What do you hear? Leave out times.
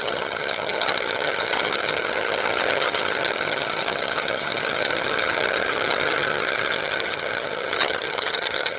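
Vehicle running down a steep road, heard from inside the cabin: steady engine and road noise with some rattling.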